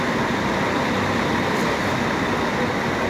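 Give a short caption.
Double-decker long-distance coach moving slowly at low speed: a steady engine and road noise that keeps an even level throughout.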